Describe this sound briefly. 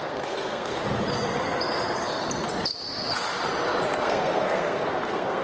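Table tennis balls clicking off bats and tables during rallies, with many short ticks overlapping from several tables in play at once, over a steady background of hall noise and voices.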